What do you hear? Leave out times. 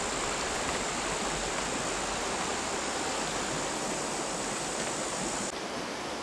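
Shallow rocky river running over stones and riffles: a steady rush of flowing water.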